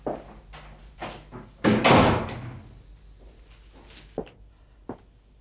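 A door banging shut about one and a half seconds in, the loudest sound, with a short ringing tail. Before it come a few short knocks and clicks, and after it a few sharp footsteps on a hard floor.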